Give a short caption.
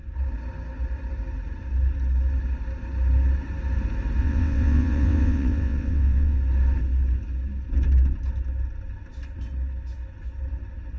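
Truck cab interior: engine running with road noise, a steady low rumble.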